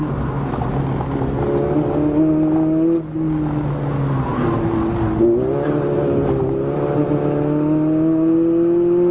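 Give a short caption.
Toyota Echo's 1.5-litre four-cylinder engine pulling hard, heard from inside the cabin.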